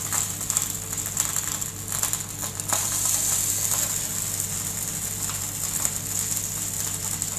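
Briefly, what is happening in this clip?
Butter-basted chicken tikka skewers sizzling and crackling faintly on a stovetop grill, over a steady low hum.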